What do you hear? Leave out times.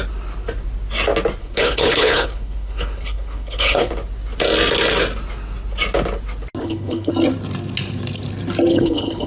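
Stainless-steel food bowl pushed and knocked about on a wooden floor by a cat's paw: repeated short, irregular scraping clatters. After a cut, a thin stream of tap water runs into a plastic bottle with a steady trickle and a low hum.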